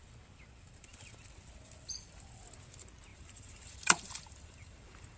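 A single sharp plop about three and a half seconds in as the baited hook and float of a bamboo fishing pole land on the pond water, over a low steady rumble.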